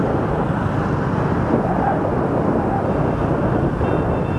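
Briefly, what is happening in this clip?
Steady rush of wind and road noise from a moving motorbike in dense city traffic, with engines all around.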